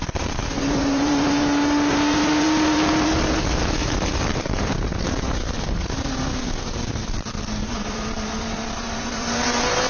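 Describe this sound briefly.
Onboard sound of a Radical SR3 race car's motorcycle-derived four-cylinder engine at speed.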